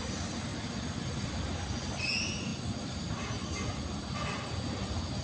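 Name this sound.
lathe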